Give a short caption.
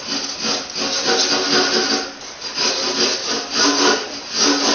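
Pencil scratching across drawing paper in quick, repeated strokes.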